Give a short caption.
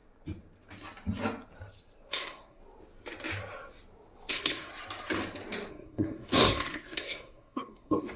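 Scattered handling noises as 3D-printer parts and tubes are moved and set down: short knocks, clicks and rustles.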